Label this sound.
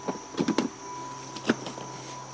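footsteps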